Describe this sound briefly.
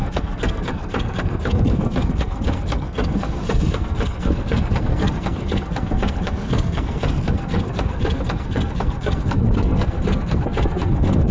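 Small fishing boat's engine running steadily with a rapid, even chugging beat while the boat trolls under way.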